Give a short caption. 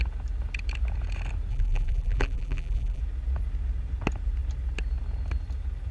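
Old Range Rover driving slowly over a rough dirt track, heard from a camera on its bonnet: a steady low engine and drivetrain rumble, with many sharp clicks and knocks as the vehicle jolts over the ground.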